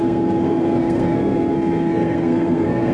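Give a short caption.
Steady drone of an airliner in flight heard from inside the cabin: a constant low hum with several fixed tones over a rush of noise.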